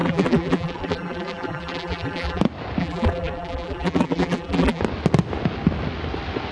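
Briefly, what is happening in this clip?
Aerial fireworks display.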